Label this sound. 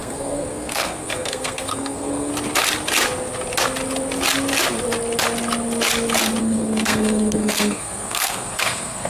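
toy blaster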